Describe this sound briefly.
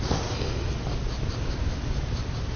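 Graphite pencil scratching on drawing paper in quick repeated shading strokes.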